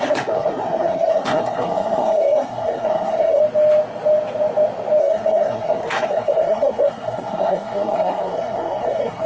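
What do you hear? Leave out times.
Receiver audio from a 432 MHz moonbounce (EME) station: a weak signal echoed off the Moon, heard as a single tone that wavers and breaks up in steady, narrow-band receiver hiss.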